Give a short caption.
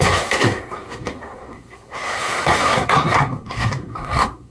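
Cardboard box and clear plastic blister packaging being handled on a wooden table: irregular scraping, rubbing and rustling with sharp clicks as the box is slid open and the plastic tray and lid are pulled apart.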